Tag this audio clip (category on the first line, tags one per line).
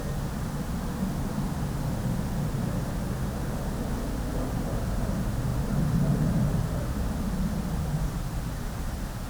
Soundscapes > Nature
alice-holt-forest
artistic-intervention
data-to-sound
modified-soundscape
natural-soundscape
soundscape
weather-data